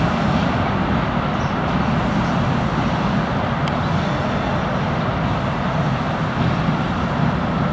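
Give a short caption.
ChME3 shunting diesel locomotive, with its six-cylinder diesel engine, running as it rolls slowly along the track: a steady low rumble.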